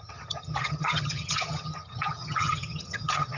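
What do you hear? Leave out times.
Water splashing and dripping in a plastic basin as hands rub and rinse a whole raw fish.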